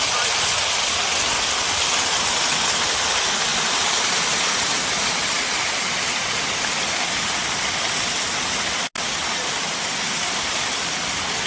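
Steady, even outdoor hiss of a wet car park's background noise, which drops out for a split second about eight and a half seconds in.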